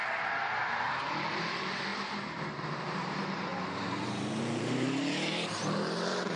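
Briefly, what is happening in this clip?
Subaru Impreza WRX STI's flat-four engine revving hard, the pitch climbing and dropping back again and again through gear changes as the car is driven around a wet circuit.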